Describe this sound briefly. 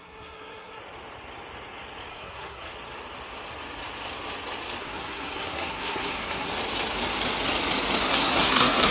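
Steam-hauled passenger train approaching and passing at speed.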